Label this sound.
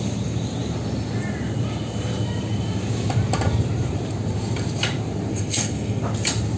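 clicks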